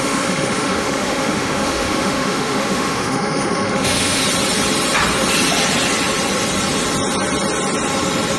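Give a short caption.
Vacuum forming machine shaping a heated plastic sheet into a refrigerator liner.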